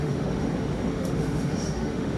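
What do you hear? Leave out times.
Steady running rumble of an E2 series 0 Shinkansen train heard inside the passenger cabin, with a few faint clicks.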